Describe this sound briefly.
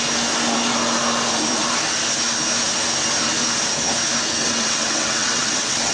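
DeWalt handheld electric air blower running steadily, blowing dust out of an opened VFD power module: a continuous rush of air over a low motor hum.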